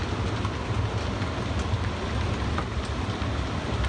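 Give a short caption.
A long train of OO gauge model brake vans rolling along the layout track.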